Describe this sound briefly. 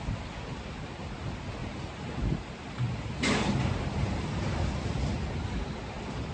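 Storm wind buffeting the microphone over a steady rain hiss.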